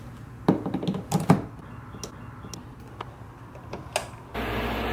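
A few sharp clicks and knocks as the 5,000 BTU window air conditioner is plugged in and its control knob turned, then about four and a half seconds in the unit starts up and runs with a steady fan whoosh: it works on first switch-on.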